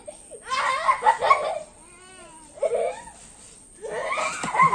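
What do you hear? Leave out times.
Young girls laughing and giggling in repeated bursts, with high, bending shrieks between them.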